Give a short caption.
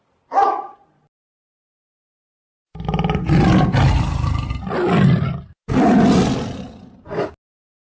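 A sequence of animal calls.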